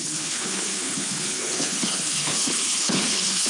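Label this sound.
spray can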